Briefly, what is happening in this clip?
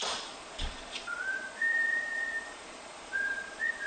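A person whistling a few soft, held notes of a tune, stepping up and down in pitch.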